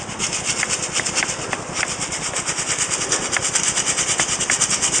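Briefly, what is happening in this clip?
A small stiff-bristled brush scrubbing dirt and gunk off a copper contact piece from a service fuse block, in three long stretches of brisk rubbing with short pauses between them. Scattered light clicks come through the whole time.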